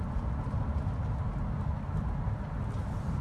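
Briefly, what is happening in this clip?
Steady road and engine noise of a car driving, heard from inside its cabin: an even low hum of tyres and engine that holds constant throughout.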